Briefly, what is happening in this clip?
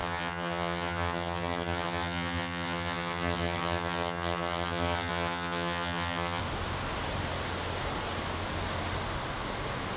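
Heavy rain pouring steadily, an even hiss.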